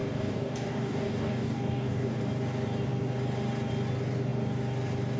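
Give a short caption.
IPSO 25 lb commercial front-loading washing machine running a hot wash: a steady motor hum with sudsy water sloshing in the turning drum.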